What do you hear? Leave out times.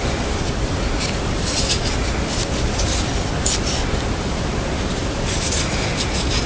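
Polishing pad rubbed briskly over copper jewelry to buff it.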